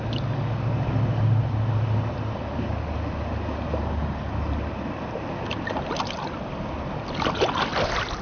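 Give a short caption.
Shallow creek water running and gurgling close to the microphone.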